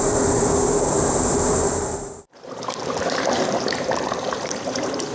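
A wooden spoon stirring a pot of simmering kadhi in a steel pot: liquid sloshing and bubbling, with small clicks of the spoon against the pot. The sound cuts out briefly about two seconds in, then the stirring goes on.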